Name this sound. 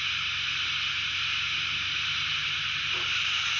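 model locomotive sound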